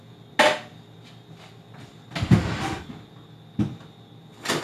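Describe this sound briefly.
Someone handling things in a kitchen: a series of knocks, clunks and rustles.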